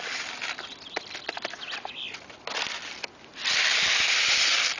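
Packet rustling and crinkling in the hand, then, near the end, a loud hiss lasting just over a second as dry seasoned bulgur wheat pours from the packet into a pan of water.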